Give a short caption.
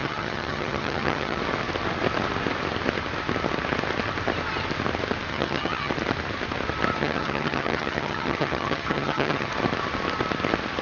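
Heavy rain pouring down and splashing on the street, a steady dense hiss.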